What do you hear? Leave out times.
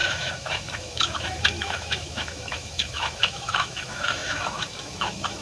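Close-miked chewing of a mouthful of food.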